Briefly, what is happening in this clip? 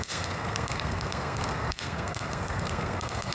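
Wood campfire of burning logs crackling, with frequent sharp pops and snaps at irregular intervals over a steady low rush.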